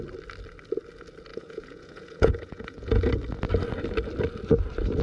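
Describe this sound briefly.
Muffled underwater noise heard through a submerged action camera: water swishing and gurgling as the spearfisher swims.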